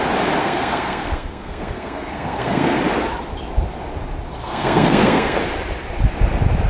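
Small waves lapping on a sandy beach, each one washing in and fading about every two and a half seconds. Wind rumbles on the microphone in the last second or two.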